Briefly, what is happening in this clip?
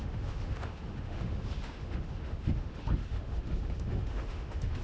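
Small waves lapping and splashing against a kayak hull as it moves slowly over choppy water, with wind rumbling on the microphone.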